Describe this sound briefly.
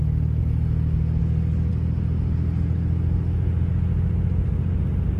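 Cummins inline-six turbodiesel heard from inside the truck's cab while driving, a steady low drone.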